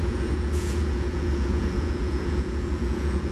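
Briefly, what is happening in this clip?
Train locomotive running steadily with a deep rumble and hum.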